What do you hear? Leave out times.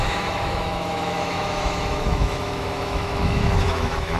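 Electric SAB Goblin 500 RC helicopter in flight.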